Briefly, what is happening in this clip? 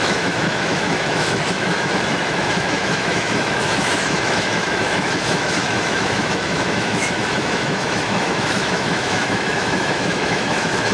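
A long string of empty railway tank cars rolling steadily past, steel wheels running on the rails, with a faint steady high tone over the noise.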